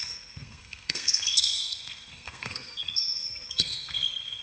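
Sneakers squeaking on a wooden sports-hall floor, many short high squeaks, mixed with dull thumps of a handball bouncing and running footsteps.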